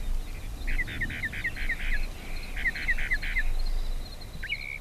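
A small bird calling in quick runs of short, sweeping chirps, three groups with pauses between, over a low rumble that fades out near the end. A faint, steady insect trill starts about three and a half seconds in.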